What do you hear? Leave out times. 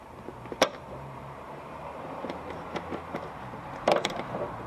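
Screwdrivers clicking and scraping against plastic trim screws as they are pried and spun out of a VW Golf Mk3's plastic windshield cowl cover: many small irregular clicks, with a few louder snaps spread through.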